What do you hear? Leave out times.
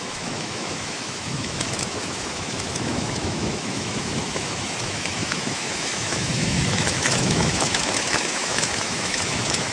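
Thunderstorm downpour: heavy rain mixed with hail pelting down.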